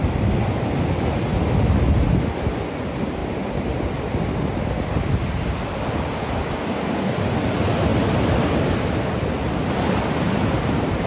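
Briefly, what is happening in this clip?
Waves breaking and washing on a lake beach, a continuous rushing surf, with wind buffeting the microphone in gusts that come and go.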